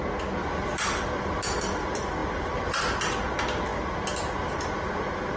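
Metal hand tools clinking: a scattered run of short, sharp clicks and clinks from a socket and ratchet being handled, two of them louder than the rest, about a second and a half and three seconds in. A steady low hum sits underneath.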